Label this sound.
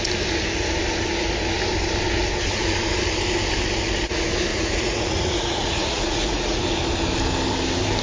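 ambient noise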